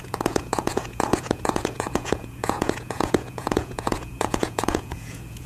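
Fingernails tapping and scratching on the cardboard retail box of a Zoom H1n recorder held close to the microphone. It is an irregular run of crisp taps, several a second, that stops about four and a half seconds in.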